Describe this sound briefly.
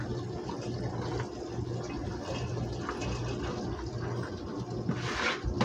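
Steady hiss from a pot of tomatoes cooking on a gas stove, while shredded cabbage is scraped from a plastic bowl into it with a spatula. A few scrapes and knocks stand out.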